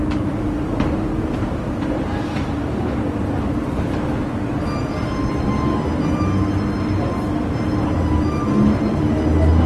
Levent metro station, a week of transit, monday morning - Levent metro station, a week of transit, thursday morning
What was yesterday?
Istanbul Province/Istanbul, Turkey